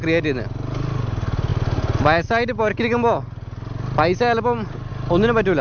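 TVS Apache motorcycle engine running steadily at low revs, a low pulsing hum as the bike is ridden slowly at walking pace, with a man talking over it at intervals.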